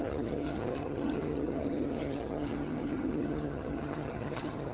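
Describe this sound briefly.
Skateboard wheels rolling fast over an asphalt pump track: a steady rolling rumble, with wind on the microphone.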